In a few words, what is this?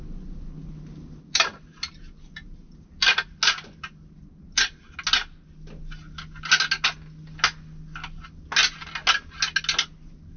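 clacking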